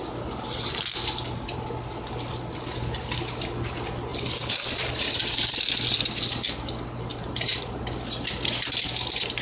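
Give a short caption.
Grapevine leaves and stems rustling close to the microphone as the vine is handled, with a few sharp clicks and snaps.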